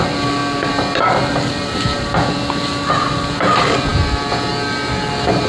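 Wooden spatula stirring a chicken and onion filling in a frying pan: irregular scrapes and knocks of wood against the pan, the loudest about a second in and again past the middle.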